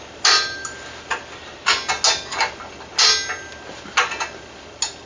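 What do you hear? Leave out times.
Wrench clicking against the nuts and washers of the bench grinder's mounting bolts as they are tightened by hand.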